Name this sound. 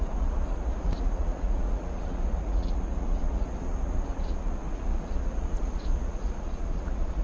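wind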